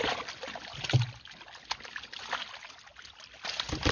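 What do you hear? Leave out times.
Water splashing and sloshing as hands grab among live catfish crowded in shallow water. The splashes come in irregular bursts.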